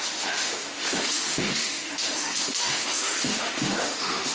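Dogs playing on a hardwood floor: faint, scattered scuffles and clicks of paws and nails as they move around.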